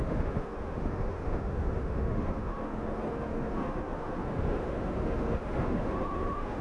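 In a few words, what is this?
vehicle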